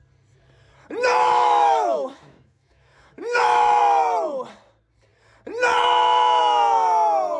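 Three men shouting in unison into a studio microphone, recording shouted group vocals: three long held yells, each sliding down in pitch at its end, the third the longest.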